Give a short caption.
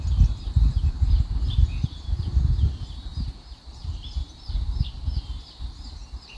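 Outdoor rural ambience.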